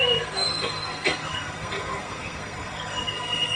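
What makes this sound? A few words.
freight train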